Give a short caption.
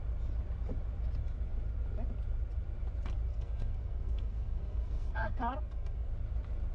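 Piaggio Porter minivan's engine running steadily, a low rumble heard from inside the cab.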